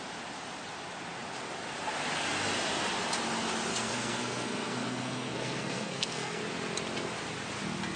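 Road traffic passing close by: a steady rush of tyres and engines that swells about one and a half seconds in, with the low hum of a vehicle engine through the middle.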